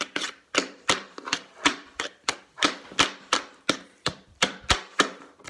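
Pen tapping: a pen drummed fast against a hard surface and the hand, sharp clicks and knocks several a second in an uneven rhythm, with a heavier thump about five seconds in.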